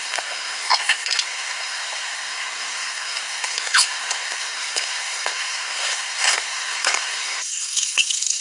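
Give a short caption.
Wooden beehive boxes being pried apart and lifted: scattered sharp clicks, cracks and knocks over a steady outdoor hiss.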